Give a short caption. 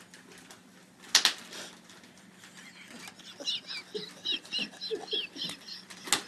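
Clear plastic wrapping being pulled off a gift.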